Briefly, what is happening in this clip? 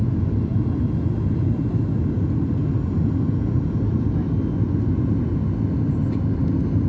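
Cabin noise of a Boeing 737 MAX 8 airliner heard from a window seat: a steady, loud, low rumble of the engines and airflow that holds even throughout.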